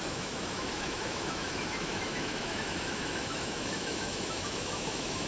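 Rushing river water: whitewater pouring through a narrow rock chute, a steady, even rush.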